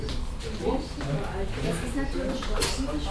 dresden, königsbrücker straße, in the post office
morning time in a local post office
soundmap d: social ambiences/ listen to the people - in & outdoor topographic field recordings